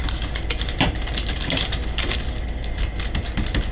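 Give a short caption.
Small paper and plastic candy-kit packets and pieces being handled close to a microphone: a steady run of light, irregular crinkles, rustles and small clicks.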